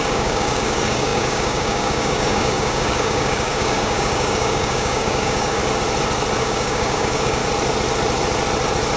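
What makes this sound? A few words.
air compressor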